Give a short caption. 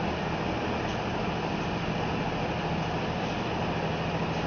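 Several racing trucks' diesel engines idling together, a steady low drone with a constant low tone.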